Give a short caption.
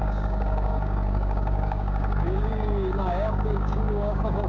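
Steady low drone of a vehicle engine heard inside the cab while driving, with a man's voice talking on and off over it.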